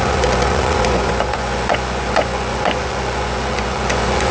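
Chipping hammer striking slag off fresh weld beads on a steel rail: four sharp metallic knocks about half a second apart, over an engine running steadily.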